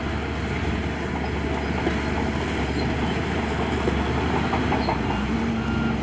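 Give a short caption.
Heavy construction machinery running with its diesel engines, while a reversing alarm beeps at a steady pitch in stretches.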